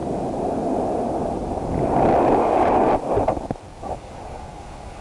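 Loud wind buffeting the microphone of a camera carried down the slope by a snowboarder. It surges harder about one and a half to two and a half seconds in and drops away about three and a half seconds in.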